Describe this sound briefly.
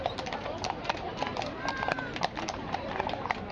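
Horses' hooves clip-clopping on a brick street as horses and horse-drawn carriages pass, over steady chatter from a crowd of onlookers.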